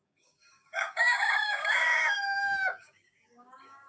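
A rooster crowing once. It is a single loud, long call starting about a second in, held for about two seconds, and it ends in a short downward slide.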